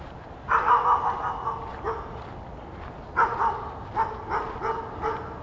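A dog barking repeatedly, a string of short barks starting about half a second in.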